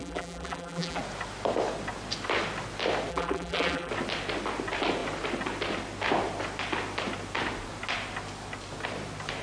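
Footsteps at an even walking pace, about three steps every two seconds.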